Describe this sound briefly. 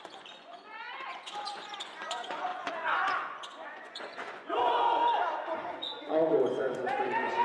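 A handball bouncing on a wooden sports-hall floor in repeated knocks, amid players' shouts that echo in the hall.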